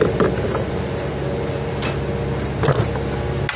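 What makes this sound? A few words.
tapping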